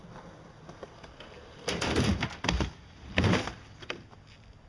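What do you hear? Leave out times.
Skateboard on a wooden kicker ramp and concrete: wheels rolling.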